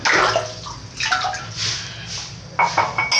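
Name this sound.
water splashing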